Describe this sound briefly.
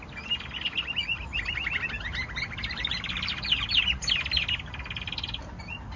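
Domestic canaries singing: a continuous run of rapid trills and chirps.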